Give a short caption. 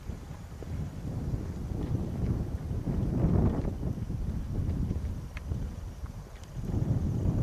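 Wind buffeting the microphone: a gusty low rumble that rises and falls.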